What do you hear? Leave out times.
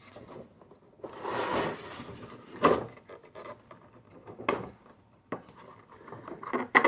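Handling noise from a camera holder being moved up on its stand.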